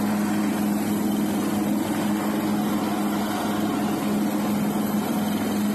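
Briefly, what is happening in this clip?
Military helicopter hovering low, its rotor and turbine engine making a loud, steady drone with a strong low hum.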